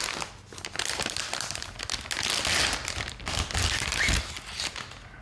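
Clear anti-static plastic bag crinkling and rustling in irregular bursts as a motherboard is slid out of it, loudest about halfway through and dying away near the end.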